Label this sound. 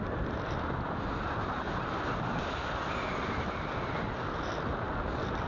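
RC plane motor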